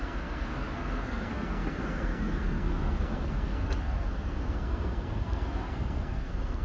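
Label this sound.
road traffic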